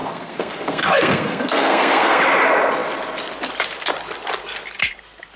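Gunfire: scattered sharp shots and clanks, and a loud blast about one and a half seconds in that dies away over a couple of seconds.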